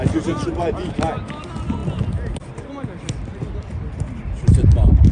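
Footballs being kicked in a passing drill on grass: scattered sharp knocks of boots striking the ball, amid players' voices. A low rumble about five seconds in is the loudest moment.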